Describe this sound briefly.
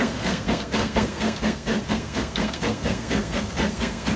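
Krauss steam tram locomotive working under way, heard from the footplate.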